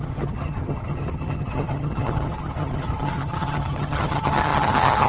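Wind buffeting a microphone on the roof of a moving car, over steady road noise. About four seconds in, a passing semi-truck adds a swell of rushing noise, and a faint steady tone drops slightly in pitch as it goes by.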